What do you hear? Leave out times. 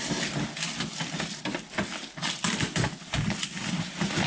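Irregular knocks, taps and rustling of hands working with tools and materials at close range, with no steady rhythm.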